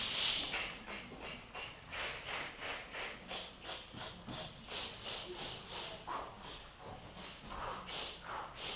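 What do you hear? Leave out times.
A room full of children doing a breathing warm-up: a long loud hiss.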